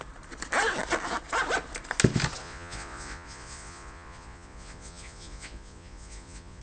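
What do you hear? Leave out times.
Handling noise as a multimeter is unzipped from its soft case and its test leads are laid out: scattered rustles and crinkling.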